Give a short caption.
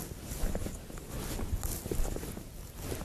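Close rustling and crunching movement and handling noise.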